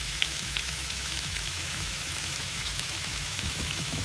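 Kale and crumbled hot Italian sausage frying in oil in a skillet: a steady sizzling hiss with a few faint crackles, the kale cooking down.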